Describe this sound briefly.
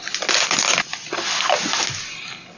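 Mouth sounds of a hard yuzu sake candy being sucked and moved around the mouth.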